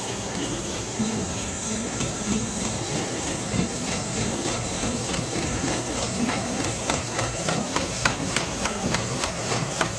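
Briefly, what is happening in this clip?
Treadmill motor whining slowly higher as the belt speeds up to about 15 mph.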